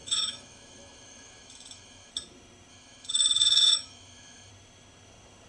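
Grinding wheel on a tool and cutter grinder making light, intermittent contact with the corner of a four-flute cutter as the tool is swung around to grind a small corner radius, giving a high-pitched ringing screech. There is a short burst near the start, a faint touch and a sharp tick around two seconds in, and the longest and loudest burst, about a second long, a little after three seconds.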